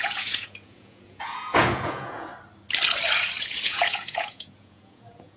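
Milk pouring from a mug into a stainless steel pot, splashing in three spells with short breaks between them, stopping about four and a half seconds in.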